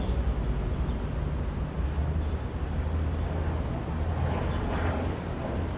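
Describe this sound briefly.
Steady traffic rumble from vehicles crossing the highway bridge overhead.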